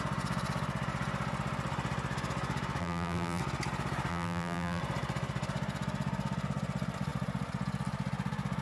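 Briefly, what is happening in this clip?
Walk-behind tractor's small engine running steadily at an even speed.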